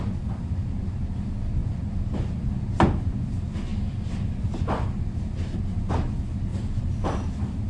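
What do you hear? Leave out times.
Long kitchen knife cutting through peeled squash and knocking down onto a plastic cutting board.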